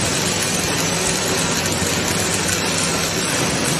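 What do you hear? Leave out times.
Two robotic welding torches arc-welding heavy steel, giving a steady hiss and sizzle over a constant low hum.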